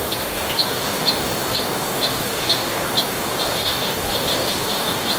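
Swallow-tailed kite calling: a faint series of short, high, thin notes, about two a second, quickening to a rapid run about three and a half seconds in.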